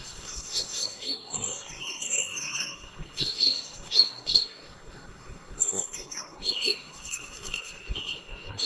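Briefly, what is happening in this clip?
Several songbirds singing at once: a dense chorus of overlapping chirps, whistled notes and short phrases of quickly repeated notes.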